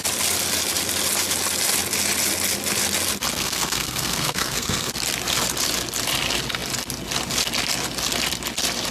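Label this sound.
plastic gloves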